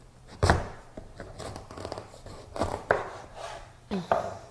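Kitchen knife cutting through a raw spaghetti squash: faint scraping as the blade works through the tough rind, with a few knocks of the knife and squash against the cutting board.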